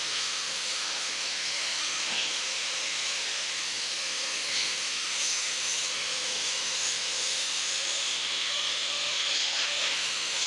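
Angle grinder grinding metal: a steady, high rushing noise with a faint motor whine that rises slightly about eight seconds in.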